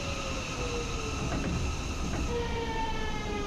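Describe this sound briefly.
Seibu 30000 series later-batch train's Hitachi two-level IGBT VVVF inverter whining in several tones that fall steadily in pitch as the train brakes to a stop at a station, over the rumble of the wheels, heard from inside the car.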